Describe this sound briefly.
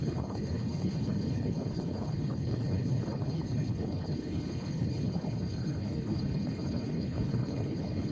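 Brushless electric motor and pusher propeller of a Mini Talon FPV plane whining steadily in flight, over heavy wind rush on the onboard camera's microphone.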